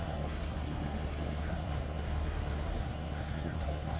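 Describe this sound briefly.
An engine idling steadily with a low, even drone.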